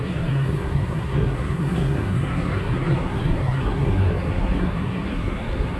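City laneway ambience dominated by a steady low hum, with no sharp events.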